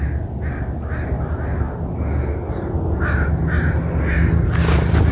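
A crow cawing faintly and repeatedly, short caws a fraction of a second apart in two bouts. A brief rustle of handling comes near the end.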